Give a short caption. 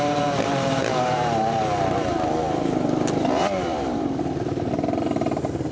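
Motocross dirt bike engine revving up and backing off over and over, its pitch climbing and dropping with the throttle and gear changes.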